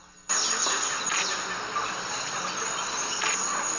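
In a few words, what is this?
insects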